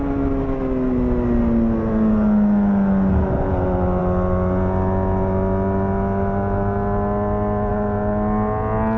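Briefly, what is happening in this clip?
A 2023 Kawasaki ZX-6R's 636 cc inline-four engine running while the bike is ridden. Its pitch drops, holds, climbs again and eases off several times as the throttle and speed change, over a steady rushing noise.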